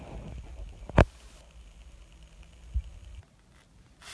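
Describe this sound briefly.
Fingers pressing and squishing foamy, bubble-filled slime in a plastic tub: soft squishing with several sharp clicks and pops.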